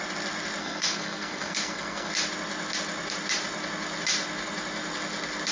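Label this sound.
electric spark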